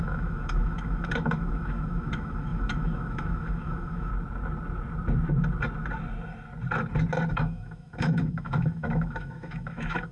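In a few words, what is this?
race car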